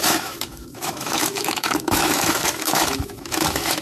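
Parchment paper crinkling as chilled chocolate cookie bark is peeled off it and broken into pieces by hand, in short irregular crackles.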